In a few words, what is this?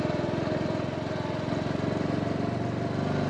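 motorcycle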